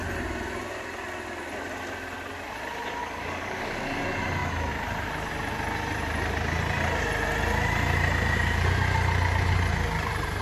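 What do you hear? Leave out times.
Clark forklift's engine running as the truck drives and steers with a load of pallets.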